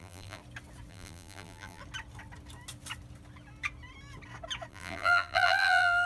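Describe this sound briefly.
Domestic chickens clucking and calling.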